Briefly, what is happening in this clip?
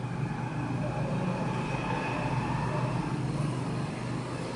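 Steady low hum under an even background hiss.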